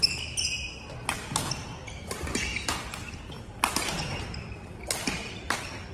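Badminton rackets striking shuttlecocks on several courts, sharp hits every second or so that ring in a large hall, with sports shoes squeaking on the wooden court floor near the start and a low murmur of voices underneath.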